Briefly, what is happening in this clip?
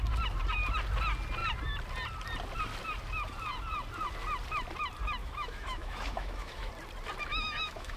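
Gulls calling.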